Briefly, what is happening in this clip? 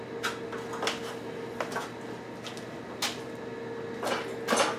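Steel gantry crane parts and joint pins knocking and clinking together as they are fitted by hand.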